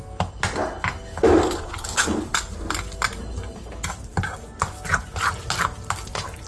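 Metal spoon stirring a thick chili-flake seasoning paste in a ceramic bowl, with irregular scrapes and clinks of the spoon against the bowl. The loudest scrape comes about one and a half seconds in.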